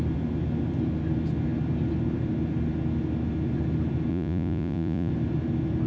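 Cabin noise of a Boeing 737-800 in its climb: the CFM56 turbofan engines' steady drone, with several fixed hums over the rush of air past the fuselage.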